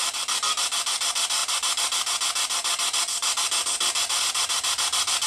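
Spirit box sweeping through radio stations: steady rasping radio static chopped into rapid, evenly spaced pulses, many times a second.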